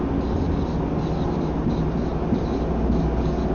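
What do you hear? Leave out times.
Whiteboard marker writing on a whiteboard: a run of short, irregular strokes scratching across the board.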